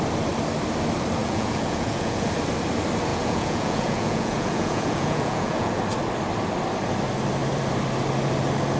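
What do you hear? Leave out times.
Car engine and tyre noise heard from inside the cabin.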